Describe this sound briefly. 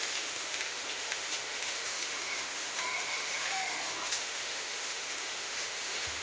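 Steady rain falling.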